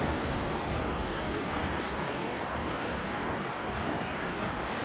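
Steady rush of river water flowing through spillway rapids, an even hiss with no breaks.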